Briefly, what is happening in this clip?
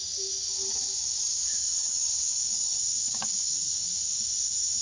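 Steady high-pitched insect chorus, crickets or cicadas, droning without a break.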